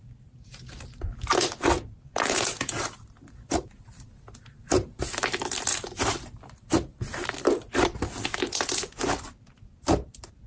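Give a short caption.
Brown clay slime being squished, stretched and poked by hand: irregular sticky crackles and small pops in bursts, with short quiet pauses between.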